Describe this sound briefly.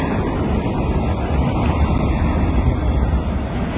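Freight train of hopper cars rolling past close by.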